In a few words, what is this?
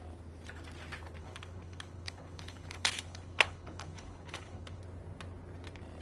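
air blow gun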